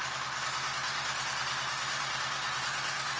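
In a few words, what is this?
motorcycle engine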